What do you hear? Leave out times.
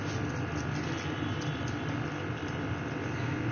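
Soft handling sounds of khoa dough being pressed into a hinged metal modak mould.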